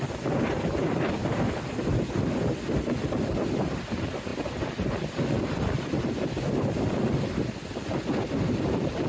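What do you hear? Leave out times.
Steady rush of the Ytri-Rangá river pouring over rocky rapids at Ægissíðufoss, with wind buffeting the microphone.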